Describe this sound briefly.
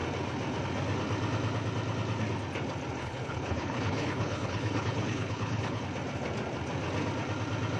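Old backhoe's engine running steadily, heard from the operator's cab, its low hum swelling and easing in stretches as the boom and bucket are worked.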